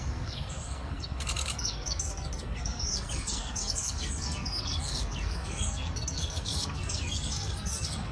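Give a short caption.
Songbirds chirping in a tree: a fast, continuous stream of short high chirps, over a steady low rumble.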